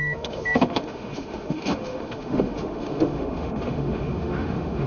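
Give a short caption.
Car idling while being parked.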